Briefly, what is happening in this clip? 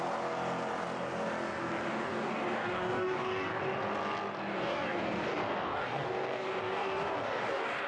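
Several Pro Truck race trucks running at speed around a paved oval, their engines rising and falling in pitch over and over as they accelerate, lift and pass.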